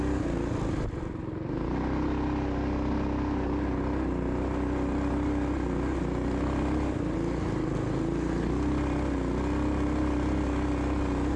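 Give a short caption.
Predator 212cc single-cylinder engine of a Coleman CT200U-EX mini bike, governor still in place, running under throttle through a custom exhaust.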